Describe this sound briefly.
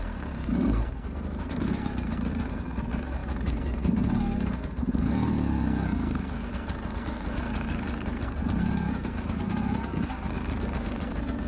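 Beta 200RR two-stroke dirt bike engine revving up and down in low gear on a technical trail climb, its pitch rising and falling in repeated surges.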